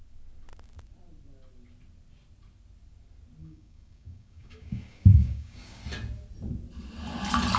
Sound effects > Objects / House appliances
Runnning bath
the bath at home running
bath, bubbles, running, warm, water